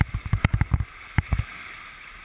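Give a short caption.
Wind buffeting the action camera's microphone and water rushing and slapping against a Fanatic Falcon windsurf board planing over chop, with many small knocks from the hull hitting the waves.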